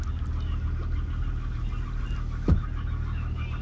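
Steady low hum of a canal narrowboat's diesel engine, with one brief low thump about two-thirds of the way through.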